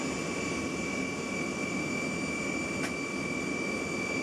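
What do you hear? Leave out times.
Ilyushin Il-76's four Soloviev D-30KP turbofan engines, heard from inside the cargo-hold cabin in flight: a steady, even rushing drone with constant high-pitched whining tones over it.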